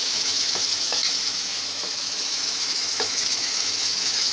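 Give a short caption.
Yogurt-marinated chicken sizzling and frying as it goes into hot oil with fried onion-and-spice masala, a steady frying hiss.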